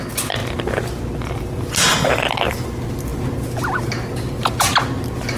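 Red-crowned amazon parrot making small clicks and chirps: a few sharp clicks, the loudest about one and a half seconds in and followed by a short rasp, and brief faint chirps around three and a half seconds in.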